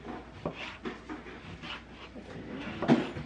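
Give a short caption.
Chef's knife dicing raw chicken breast on a plastic cutting board.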